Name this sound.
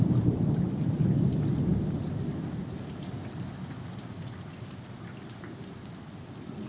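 thunderstorm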